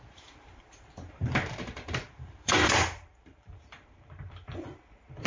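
Pneumatic nail gun firing nails into pine tongue-and-groove ceiling boards: one loud, sharp shot about two and a half seconds in and another near the end, with faint handling noises before them.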